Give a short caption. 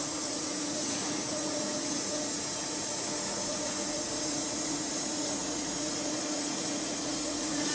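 Spindle of an automatic-tool-change CNC router running at speed: a steady whine over a constant hiss.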